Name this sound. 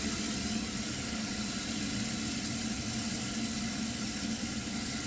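steam locomotive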